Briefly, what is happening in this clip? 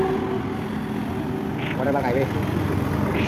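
City road traffic.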